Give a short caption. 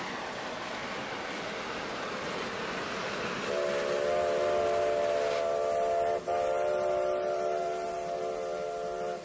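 Shay geared steam locomotives of the Yosemite Mountain Sugar Pine Railroad sounding their steam whistles: four long blasts.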